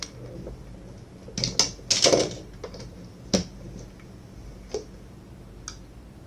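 Scattered clicks and rustles of small plastic parts and packaging being handled on a desk, with a louder crinkling cluster about one and a half seconds in and a sharp click a little later.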